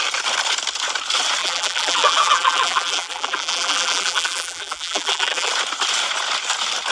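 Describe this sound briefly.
Continuous dense metallic jingling and rattling, with no pauses and a few louder swells.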